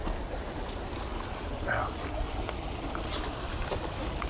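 Steady rush of river water flowing over rocks at a cascade, with a low wind rumble on the microphone and a few brief knocks.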